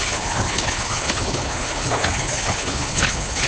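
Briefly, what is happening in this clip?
Footsteps shuffling on dry wood chips and gravel, giving faint, irregular light clicks and crunches.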